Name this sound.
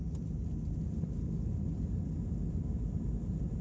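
jet engine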